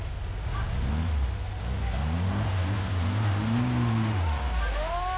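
Off-road 4x4's engine revving under load, its pitch rising and falling in a few surges.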